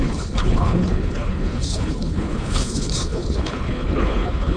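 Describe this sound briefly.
Street-market ambience: indistinct voices of passers-by and a few footsteps and clicks on stone paving over a steady low rumble.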